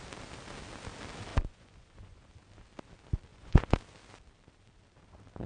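Hiss of a silent film's blank soundtrack, with several sharp clicks and pops at the splices between shots. The hiss drops lower about one and a half seconds in and comes back about five and a half seconds in.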